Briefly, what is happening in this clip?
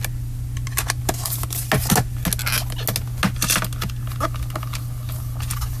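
Small plastic clicks and taps of rubber stamping: an ink pad dabbed onto a photopolymer stamp, and the hinged door of a stamping platform closed and pressed onto cardstock.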